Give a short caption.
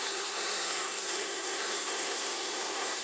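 Electric wood router running on a wheeled carriage along a metal form, cutting a bamboo strip for a fly rod: a steady high motor whine over the noise of the cut.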